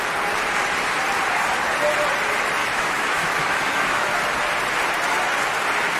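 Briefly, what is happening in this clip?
A theatre audience applauding, steady and sustained, with a few faint voices in the crowd.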